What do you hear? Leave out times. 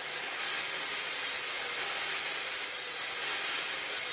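Angle grinder with a flap disc grinding down a weld on a steel exhaust pipe, running steadily under load with a loud, high hiss that dips briefly a couple of times.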